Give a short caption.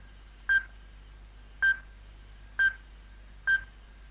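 Epauletted fruit bat calling.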